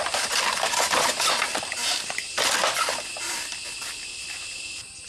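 Woven bamboo gate rattling and scraping as it is pulled open by hand: a dense crackling clatter for about two seconds, then a shorter burst of clatter a moment later.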